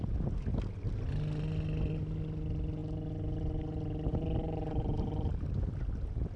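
Wind buffeting the microphone and choppy water rushing and splashing against a small boat under way. In the middle, for about four seconds, a steady droning tone of several pitches at once sounds over the rush and then stops.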